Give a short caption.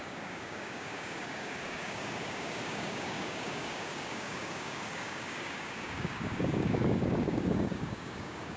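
Ocean surf breaking and washing up a sandy beach, a steady rushing noise.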